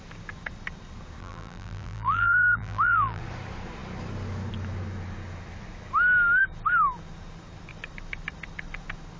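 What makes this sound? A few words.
cockatoo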